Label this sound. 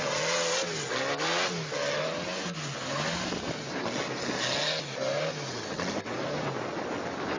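tractor engine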